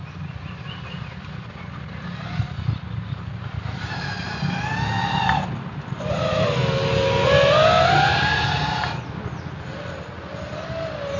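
5-inch FPV freestyle quadcopter's motors and propellers whining in flight, the pitch gliding up and down as the throttle changes. It is louder in the middle and again near the end.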